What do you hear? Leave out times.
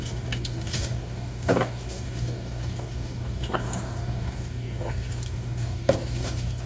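Johnny cakes (rounds of flour dough) frying in a pan of vegetable oil: faint, steady bubbling sizzle with a few scattered small pops, over a steady low hum.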